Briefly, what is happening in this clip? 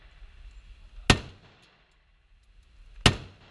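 A short full-auto rifle burst of about six rapid shots, ringing off the walls of an indoor range.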